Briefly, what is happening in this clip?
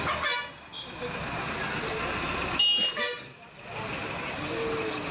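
Busy street sound.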